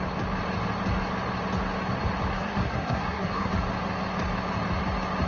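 Flatbed tow truck's engine running steadily: a constant low drone with a faint thin whine above it.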